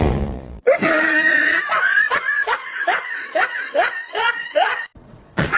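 A person laughing in high-pitched bursts that repeat about twice a second, lasting about four seconds. After a short break near the end, another high voice calls out with a sliding pitch.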